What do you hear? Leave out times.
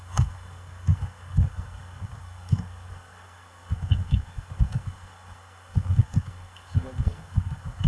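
Computer keyboard typing: a few single keystrokes.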